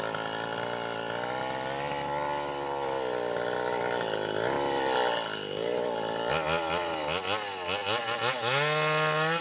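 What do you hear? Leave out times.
Two-stroke chainsaw running and cutting into the trunk of a bayur tree, its engine pitch dropping and climbing back several times as the throttle is eased and the chain bites into the wood.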